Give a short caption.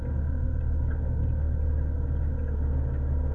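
Small outboard motor on an aluminium boat running steadily at a constant low speed, a steady low hum.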